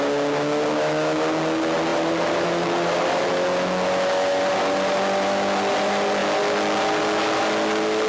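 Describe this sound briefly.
Tuned Mk6 VW Golf GTI's turbocharged 2.0-litre four-cylinder, breathing through a Neuspeed P-Flo intake and Billy Boat catted downpipe, making a dyno pull on the rollers.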